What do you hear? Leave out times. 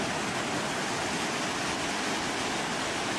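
Steady rushing noise of choppy open water, with a faint steady tone underneath.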